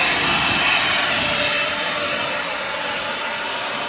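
Two handheld leaf blowers running steadily, blowing water off a truck's chrome and paint: a steady rush of air with a faint motor whine, easing off slightly toward the end.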